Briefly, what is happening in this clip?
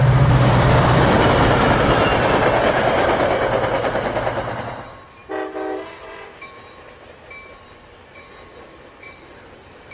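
Two geared Shay steam locomotives working hard, their exhaust beating rapidly and loudly.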